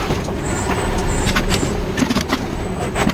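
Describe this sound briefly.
Car assembly-line machinery.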